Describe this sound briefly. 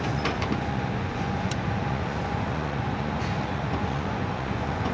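Steady mechanical background rumble with a faint constant whine, broken by a few light clicks as wire terminals and pliers are handled on an AC capacitor.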